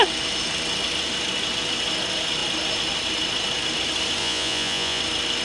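Yanmar 2GM two-cylinder marine diesel idling steadily on a test run after a partial rebuild.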